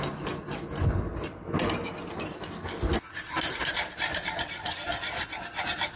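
Metal balloon whisk beating eggs, oil and yogurt in a glass bowl: wires clicking and scraping against the glass, irregular at first, then a quicker, steadier run of strokes, about five a second, in the second half.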